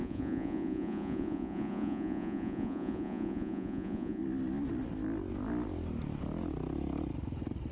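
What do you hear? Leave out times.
2024 KTM EXC-F 350 enduro motorcycle's single-cylinder four-stroke engine running continuously while being ridden, its pitch rising and falling again and again as the throttle is opened and closed.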